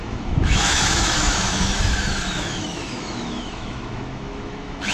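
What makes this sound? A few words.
electric drill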